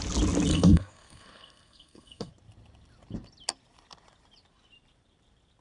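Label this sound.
fish splashing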